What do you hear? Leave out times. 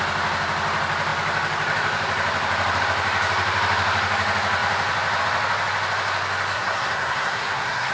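A few faint clicks.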